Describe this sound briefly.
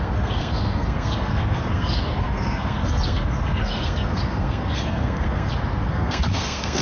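Small birds chirping, many short calls one after another, faint over a steady low rumble.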